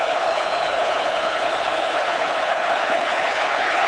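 Large football stadium crowd cheering, a steady wash of noise that holds at one level throughout.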